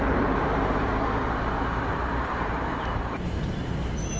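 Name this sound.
outdoor ambience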